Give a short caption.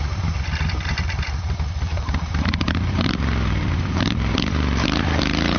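Wheel Horse garden tractor engine running hard, its pitch rising and falling with throttle and load.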